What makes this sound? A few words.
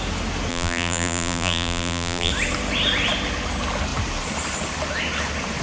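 birds and stream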